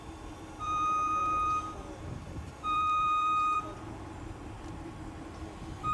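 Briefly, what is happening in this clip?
A truck's reversing alarm.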